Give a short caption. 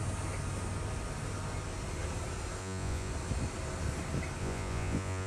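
A steady low motor hum.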